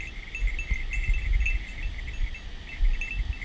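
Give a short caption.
A continuous chorus of high-pitched chirping trills, repeated in short quick groups, over a low rumble.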